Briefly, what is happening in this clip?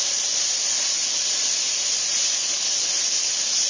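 Bite-sized chicken pieces sizzling steadily as they sear in shallow hot oil in a frying pan: an even, high hiss, the sign that the oil is at the right temperature.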